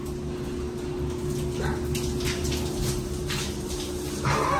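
Shower water running in a small tiled shower stall, with a steady low hum under it. From about one and a half seconds in come several sharp knocks and clatters, the loudest near the end.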